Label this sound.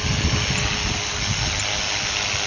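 RC helicopter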